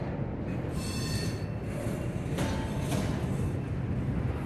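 Intermodal well cars of a passing freight train rolling by with a steady rumble of wheels on rail. There is a brief high squeal about a second in and a couple of sharp clanks near the middle.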